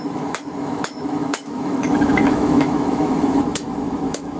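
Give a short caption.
Hammer blows on a handled blacksmith's chisel set on red-hot steel over an anvil.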